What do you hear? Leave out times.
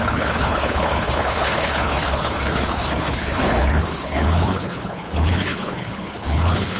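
Heavy dump truck's diesel engine idling steadily.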